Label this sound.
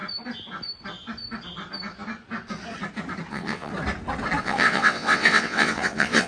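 duck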